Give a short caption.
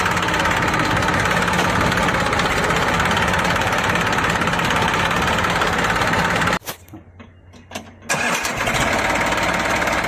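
A tractor engine sound laid over toy tractors that cannot make it.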